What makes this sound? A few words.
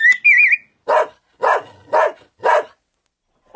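animals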